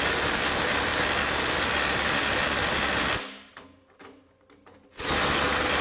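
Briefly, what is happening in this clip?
Ridgid R862311 brushless cordless impact driver in its top mode 3 hammering nuts tight in ten separate runs.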